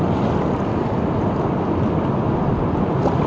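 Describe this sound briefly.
Fast-flowing, muddy river rushing steadily over rapids: a constant full rush of moving water, with now and then a small splash breaking through.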